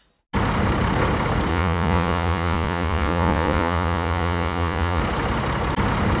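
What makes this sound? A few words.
birds, machine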